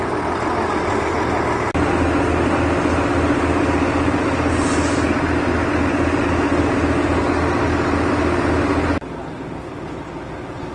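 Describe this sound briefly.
Heavy truck's diesel engine driving its hydraulic loader crane.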